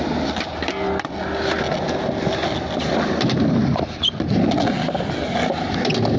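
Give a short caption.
Skateboard wheels rolling on concrete, with several sharp clacks of the board against the ground.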